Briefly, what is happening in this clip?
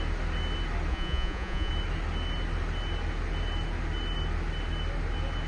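Fire engine's engine running with a steady string of high beeps from a vehicle warning beeper.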